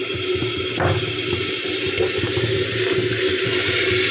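Butter sizzling with a steady hiss as it melts in a hot pressure cooker, with one sharp knock about a second in.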